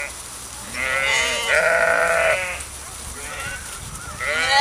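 A flock of sheep bleating: several overlapping bleats, including a long one about two seconds in and the loudest one near the end.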